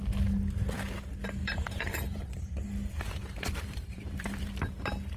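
A 500 mm Big Ben screw-in ground anchor being turned down through limestone gravel with a bar, stones grating and clinking against the metal in scattered knocks and scrapes. A steady low hum runs underneath.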